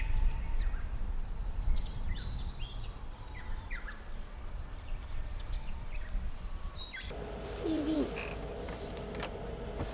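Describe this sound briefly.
Wild birds chirping and calling in short, scattered phrases.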